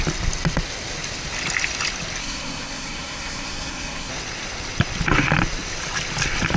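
A small stream of water pouring steadily over rock into a shallow pool. Two sharp knocks come about half a second and half a second in, and a cluster of louder, sudden noises comes near the end.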